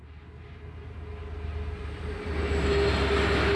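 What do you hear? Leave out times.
GB Railfreight Class 66 diesel locomotive.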